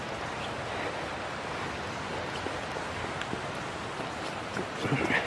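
Steady hiss of rain falling in woodland, with faint scattered ticks of footsteps and drips. A brief voice-like sound comes near the end.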